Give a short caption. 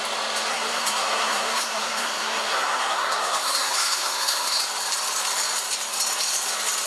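Toro Ultra Blower/Vac electric leaf vacuum running steadily in vacuum mode, a constant motor hum under a rushing of air, sucking up a pile of leaves and street debris. Many small clicks and rattles come through as the debris is drawn through its metal impeller.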